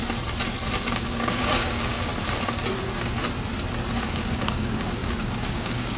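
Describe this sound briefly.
Burgers sizzling on a propane grill over open flame: a steady, even sizzle with a few faint pops.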